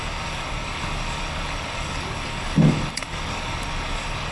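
Steady hiss of room noise through the recording microphone, broken about three seconds in by a short low thump followed by a sharp click.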